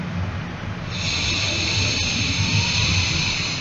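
A man's long, slow breath close to the microphone: a soft hiss starting about a second in and lasting nearly three seconds, over a faint low hum.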